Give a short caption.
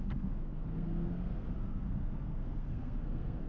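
Honda Civic's engine revving up and down repeatedly as the car is driven hard through an autocross course, heard from inside the cabin over steady road and wind noise.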